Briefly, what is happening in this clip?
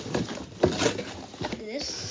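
A cardboard box being handled and opened: cardboard scraping and rubbing as flaps are pulled and the inner packaging slides out, with irregular knocks and taps against the box.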